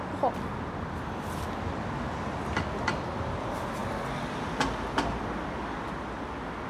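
Outdoor street ambience: a steady low rumble of road traffic, with a few short sharp clicks in two pairs around the middle.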